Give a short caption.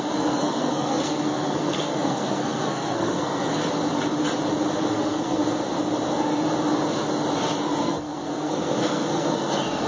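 Steady running din of plastic drum factory machinery, with a low hum.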